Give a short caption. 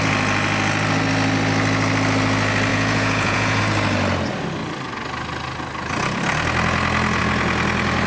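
Ford 555C backhoe's diesel engine running steadily, its pitch shifting up and down several times as the engine speed changes while the loader works.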